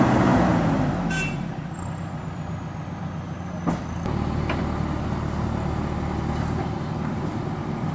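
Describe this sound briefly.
JCB backhoe loader's diesel engine working under load as the backhoe bucket digs into a hillside.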